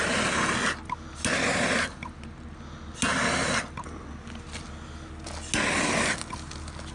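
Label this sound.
gas torch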